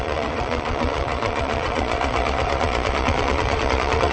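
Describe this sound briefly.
Kubota RT140 single-cylinder diesel engine of a walk-behind two-wheel tractor running steadily under load while ploughing, with a fast, even beat.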